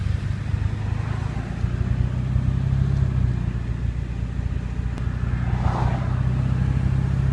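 Car engine and road noise heard from inside the cabin while driving at a steady speed: a low, even drone.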